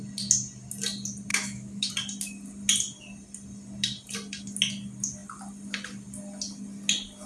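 Whole spices (cardamom, cloves and cinnamon) crackling in hot oil in an aluminium pot, with scattered, irregular sharp pops. A steady low hum runs underneath.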